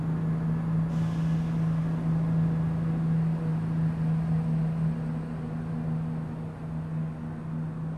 Ely, Station Rd, Cambridgeshire, Ely, UK - Diesel train stopped and departing
Diesel train stopped in train station and departing. Sounds from arriving travellers and public announcement
Train diesel arrêté en gare, puis re-démarrant. Annonce et bruits de voyageurs arrivant en gare.